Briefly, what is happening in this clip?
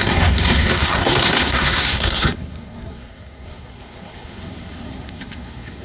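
Car tyre rolling over and crushing plastic toy candy containers.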